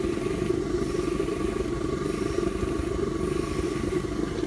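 Three-tube propane burner firing the boiler of a 1/8-scale live-steam Shay locomotive: a steady, unbroken rushing hum with a few faint constant tones above it.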